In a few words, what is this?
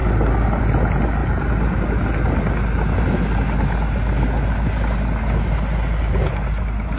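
bulldozer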